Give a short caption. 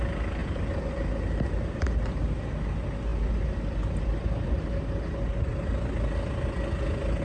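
Toyota 2L-TE 2.4-litre four-cylinder turbo-diesel idling steadily, with a few light clicks.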